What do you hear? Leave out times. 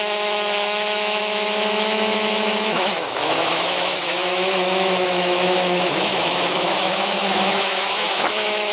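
Quadcopter drone (DJI Mavic 2) propellers and motors heard from close underneath: a whining buzz of several tones that glide up and down as the motors change speed, over a steady rushing hiss.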